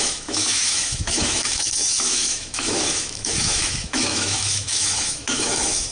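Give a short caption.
Wooden spatula stirring and scraping whole spices (coriander seeds, cumin, fennel, dried red chillies and bay leaf) as they dry-roast in a dry nonstick pan.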